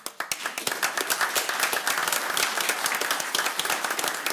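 A roomful of people breaking into applause: a few separate claps at first, then dense, steady clapping within about a second.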